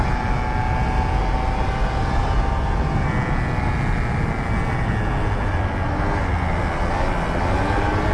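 Piaggio Zip scooter's small engine running under way, its note drifting up and down a little through the bends, over a heavy rumble of wind on the microphone.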